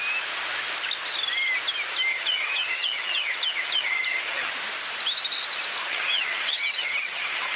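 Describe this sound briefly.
White-rumped shama singing.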